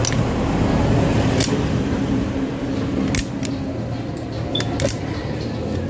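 Scattered sharp metallic clicks and taps of a screwdriver working against a Yamaha R15's rear brake pedal and footpeg bracket, about half a dozen over several seconds, over a steady low hum.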